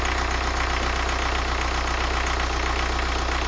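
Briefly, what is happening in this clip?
BMW N47 four-cylinder diesel engine cranking on the starter.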